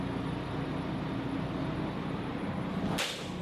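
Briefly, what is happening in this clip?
A steady droning noise with a low hum, like machinery running.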